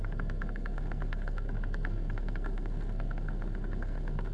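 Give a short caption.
Heavy diesel truck engine idling steadily, a constant low rumble with a rapid even firing beat, heard from inside the cab.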